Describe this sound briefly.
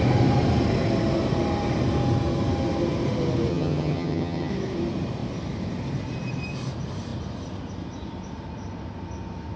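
London Underground Central line 1992-stock train pulling into the platform and braking to a stop.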